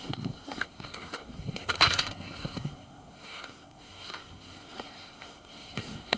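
Sewer inspection camera on its push cable being fed down the pipe: irregular clicks and knocks, with a louder scraping rush about two seconds in.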